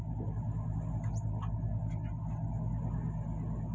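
Fishing boat's engine running with a steady low drone, with a few faint knocks on deck over it.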